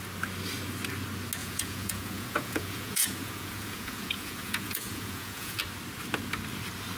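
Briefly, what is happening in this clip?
Irregular sharp clicks and clinks of hand work on hose clamps and the aluminium pipe in the engine bay of a supercharged Jaguar XJR, about a dozen spread unevenly over a low steady hum.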